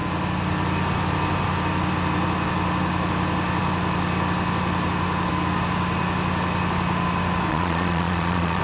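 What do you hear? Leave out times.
A Range Rover SUV's engine idling with a steady hum.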